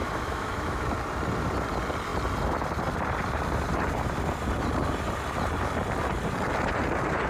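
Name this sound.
vehicle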